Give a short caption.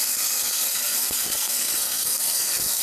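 Vertical band saw running, its blade cutting through thin steel sheet.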